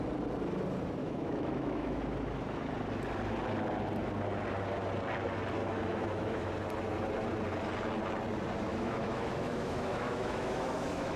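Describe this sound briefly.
Helicopter flying overhead, a steady rotor and engine noise.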